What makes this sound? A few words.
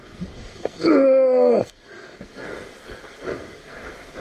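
breathing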